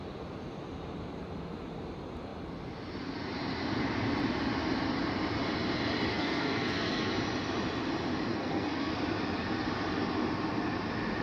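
Jet engine noise from Swiss Airbus A340-300 airliners, four-engined with CFM56 turbofans. At first a quieter steady hum from an A340 taxiing. About two and a half seconds in it turns to louder, steady engine noise with a faint whine, from an A340 on final approach with its landing gear down.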